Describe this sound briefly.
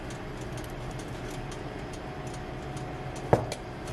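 Steady low machine hum of shop ambience.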